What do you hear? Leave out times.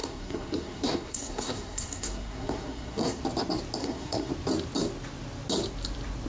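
Irregular scratching and clicking of a thin metal tool scraping old adhesive out of the recesses in a Kodak Retina IIIS camera's metal base-plate casting.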